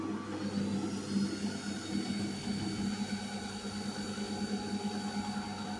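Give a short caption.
Benchtop metal lathe running while it turns a small screw with a carbide insert.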